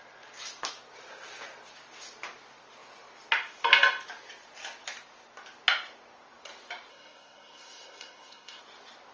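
Wooden bow drill parts (bow, spindle, handhold and fireboard) clacking and knocking as they are handled and set down on a concrete floor. Scattered light clicks, a loud cluster of clacks about three and a half seconds in, and one more sharp knock a couple of seconds later.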